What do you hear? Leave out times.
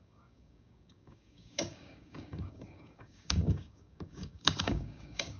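Hands pulling heat-resistant tape and pressing it onto sublimation paper over a hardboard dry erase board, making scattered light clicks and taps.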